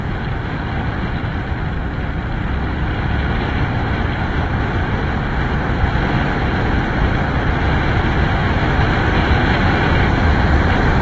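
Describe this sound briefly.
Wind rushing over a helmet-mounted camera on a moving motorcycle, with the bike's engine and road noise underneath.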